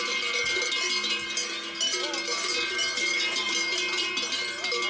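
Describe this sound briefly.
Many cowbells and bells worn by a troupe of walking carnival jesters, clanging and jangling together as they march.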